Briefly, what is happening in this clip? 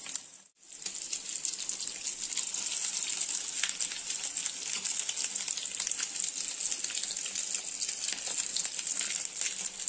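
Oil sizzling and crackling steadily in a nonstick frying pan as egg-coated stuffed boiled eggs fry.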